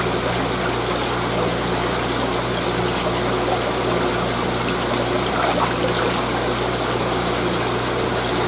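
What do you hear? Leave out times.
Steady rush of water pouring and bubbling into a live-bait fish tank, with the constant low hum of the tank's circulation pump underneath.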